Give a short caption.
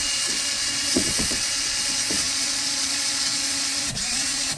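Makita power drill driving a hole saw of about 32 mm through the plastic wall of a fish tub: a continuous, even cutting noise.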